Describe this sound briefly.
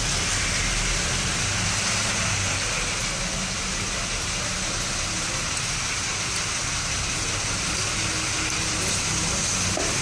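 Kawasaki Ninja two-stroke motorcycle engine idling steadily.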